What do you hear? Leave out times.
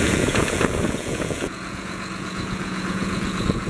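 John Deere 7530 tractor's six-cylinder diesel running steadily under load while pulling a power harrow and seed drill through the soil.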